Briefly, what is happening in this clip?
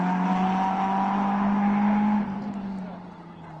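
A Peugeot 106 rally car's engine at high revs, accelerating hard and climbing in pitch as it passes.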